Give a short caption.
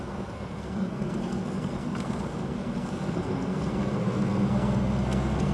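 Interior running sound of an Isuzu Erga city bus (2DG-LV290N2), a four-cylinder turbodiesel with a torque-converter automatic, heard from the passenger cabin.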